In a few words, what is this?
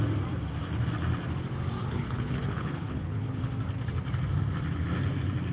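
race car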